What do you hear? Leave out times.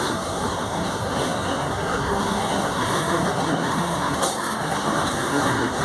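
Engine of a tourist road train running steadily, heard from inside its open-sided passenger car.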